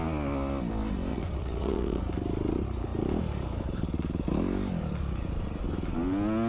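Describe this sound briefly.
Honda CRF250 four-stroke single-cylinder dirt bike engine under throttle on a trail climb.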